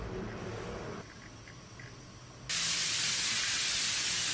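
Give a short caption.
La Roche-Posay thermal spring water aerosol can spraying a face mist.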